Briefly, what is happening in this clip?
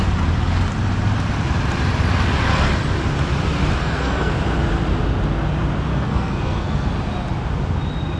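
City street traffic: a steady stream of motor vehicles running past, with a few louder swells as vehicles pass close by.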